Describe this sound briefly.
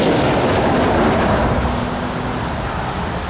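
KiwiRail DXC-class diesel-electric locomotive hauling the Coastal Pacific passenger train.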